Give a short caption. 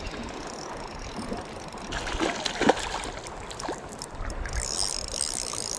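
Spinning fishing reel clicking in fast runs of fine ticks while a hooked trout is fought.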